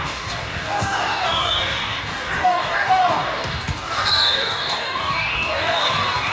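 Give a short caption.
Volleyballs being struck and bouncing on a hardwood gym floor in a large echoing hall.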